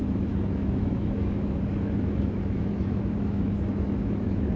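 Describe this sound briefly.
Steady low background rumble with a constant low hum, unchanging throughout.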